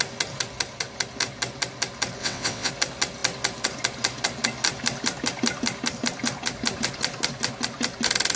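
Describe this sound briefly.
Injector flow bench running a dynamic test on eight decapped fuel injectors.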